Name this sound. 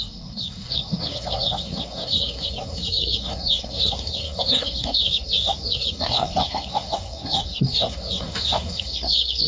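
chicken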